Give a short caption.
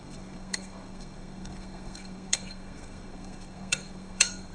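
Cake batter being poured and scraped from a mixing bowl into a heart-shaped metal cake tin.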